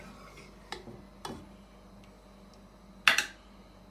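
A metal slotted spoon clinking and knocking against a pot and a glass serving bowl as cheese dumplings are ladled out of syrup, a few separate knocks with the loudest about three seconds in.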